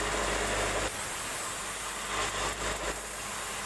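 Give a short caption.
Sawmill vertical band saw running and cutting a log: a steady machine drone with a low hum. Its tone shifts abruptly several times, and the low hum drops out and returns.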